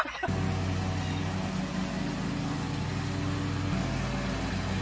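Riding lawn mower engine running at a steady hum, cutting in abruptly about half a second in; its note shifts slightly about four seconds in.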